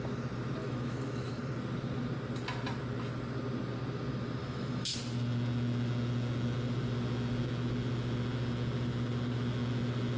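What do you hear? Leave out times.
Miller Syncrowave TIG welder humming steadily.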